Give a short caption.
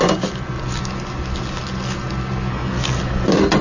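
Metal pan supports of a two-burner gas stove knocking and clicking against the stainless-steel top and burners as they are set in place by hand, in irregular clusters of sharp clatters.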